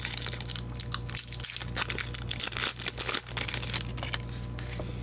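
Plastic hockey card pack wrappers crinkling as they are handled, in scattered short crackles over a steady low hum.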